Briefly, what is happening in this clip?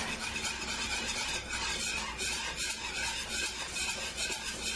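Wire whisk beating roux into hot brown stock in a saucepan, a fast steady scraping and swishing against the pan as the sauce binds and thickens.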